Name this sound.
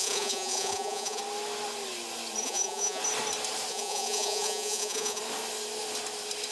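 heavy machinery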